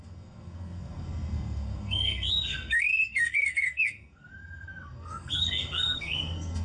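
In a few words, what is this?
thrush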